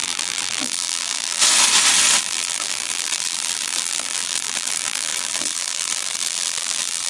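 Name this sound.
sizzling food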